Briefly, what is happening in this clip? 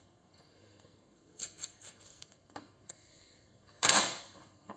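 Metal swivel peeler scraping along a white radish in short, repeated strokes.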